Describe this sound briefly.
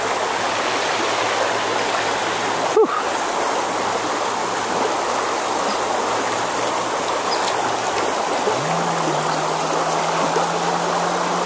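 Shallow stream water running steadily over rocks, a constant rushing.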